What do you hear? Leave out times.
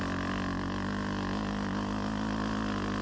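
Yamaha Raptor 700R quad's single-cylinder four-stroke engine running loud through a full CT Racing exhaust as the quad is ridden. The engine revs up and drops back repeatedly as the throttle is worked.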